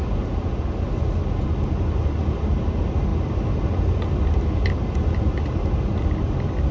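Steady low rumble of a car driving slowly, engine and tyre noise heard from inside the cabin, with a couple of faint clicks about three and a half and four and a half seconds in.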